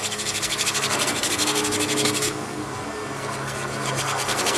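Steel wool scrubbed back and forth over the painted M1A rifle stock in quick, even strokes, scratching off loose, poorly bonded paint, with a brief pause about halfway. A low steady hum runs underneath.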